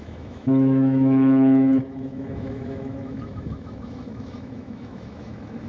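A large ship's horn sounds one deep, steady blast of about a second and a half, then cuts off, its echo trailing on faintly for about another second and a half.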